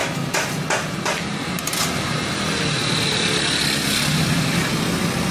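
A few sharp clinks in the first two seconds, then a road vehicle's engine running steadily and growing gradually louder toward the end.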